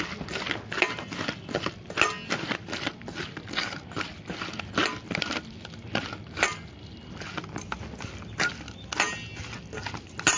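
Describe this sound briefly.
Hands working small kachki fish (river sprats) with salt in a bowl: an irregular run of many short clicks and rustles as the wet fish are squeezed and turned over.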